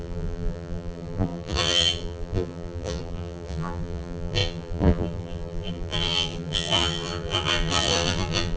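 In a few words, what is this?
kettle lid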